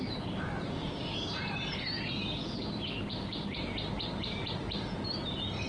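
Several songbirds chirping and twittering in short high calls, with a quick run of about ten evenly spaced notes, around six a second, in the middle.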